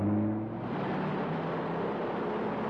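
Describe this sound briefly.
Engine of a minivan pulling away.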